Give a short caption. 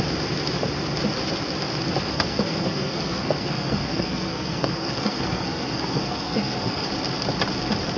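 Heavy rain falling on a car, heard from inside the moving car: a steady hiss of water with many small drop ticks, over the low rumble of the engine and tyres on the wet road.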